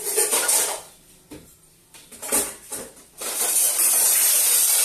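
Dishes and pots clattering and clinking as they are handled and stacked at a kitchen sink, in short bursts, followed by a longer stretch of steady hissing noise from about three and a half seconds in.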